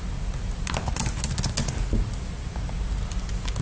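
Computer keyboard typing: a quick run of keystrokes about a second in, then a few scattered taps.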